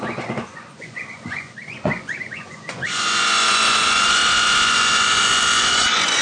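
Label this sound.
circular saw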